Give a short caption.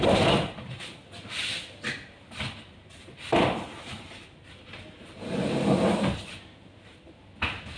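Sofa cushions and flat boards being lifted and set down: a few knocks and thuds with a stretch of rustling.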